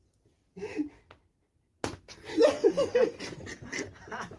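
Young men laughing and yelling while they play-wrestle, with slaps and knocks from the scuffle. After a short silence, the laughter breaks out loudly about two seconds in.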